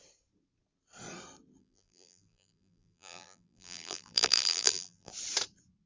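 Pencil strokes scratching on paper as drawn lines are darkened in, then a plastic set square sliding across the paper and being set down, with a few sharp clicks about four seconds in.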